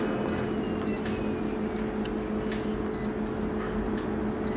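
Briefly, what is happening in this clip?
Short high beeps from an office copier's touchscreen control panel, one for each tap on a menu button, coming at irregular intervals over a steady low hum.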